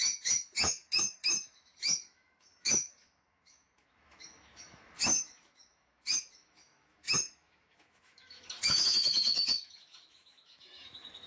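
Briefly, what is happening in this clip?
Lovebirds calling.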